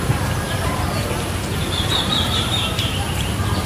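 Birds chirping faintly, a quick run of short high chirps about two seconds in, over steady low outdoor background noise.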